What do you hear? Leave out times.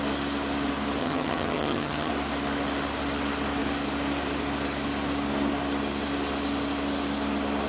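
Royal New Zealand Air Force AgustaWestland A109 helicopter running on the ground, its turbine engines and main rotor turning at a steady pitch before lift-off. A loud, unchanging whine and rotor hum.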